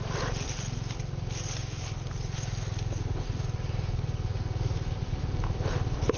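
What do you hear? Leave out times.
Fishing net being handled as fish are taken out, with scattered scraping and rustling, over a steady low rumble.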